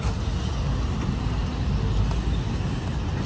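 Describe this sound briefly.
Steady city road traffic noise, a constant low rumble with no single vehicle standing out.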